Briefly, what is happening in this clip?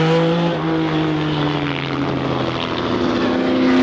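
Racing car engines running hard, their notes rising and falling again and again through the gears.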